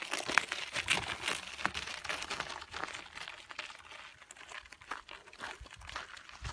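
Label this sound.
gravel footsteps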